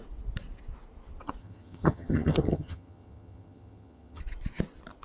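Close handling noise of hands on a fly rod and fly line right by the camera: scattered scratches, rubs and clicks. A sharp click comes about two seconds in, then a short cluster of scrapes, and a few more near the end.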